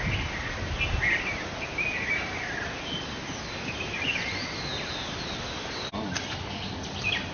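Outdoor ambience of birds chirping and calling in the trees, short scattered calls over a faint steady hiss.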